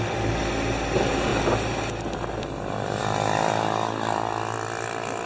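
Motorbike engine running on a wet road, its low engine tone dropping away about two and a half seconds in as it slows.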